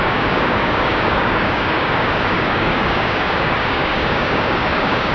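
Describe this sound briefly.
Onboard recording of an RC F4U Corsair warbird in flight: a steady, loud rush of wind over the camera microphone mixed with the propeller and its brushless electric motor (Cobra C-2820/12), with a faint steady tone underneath.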